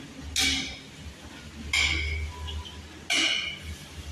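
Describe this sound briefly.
Metal spatula scraping and clanking against a wok while stir-frying shredded cabbage.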